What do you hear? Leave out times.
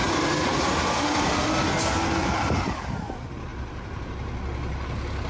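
Iveco Acco side-loader garbage truck idling at the kerb while its hydraulic arm lifts and tips wheelie bins. Sharp knocks come as the bins bang against the hopper.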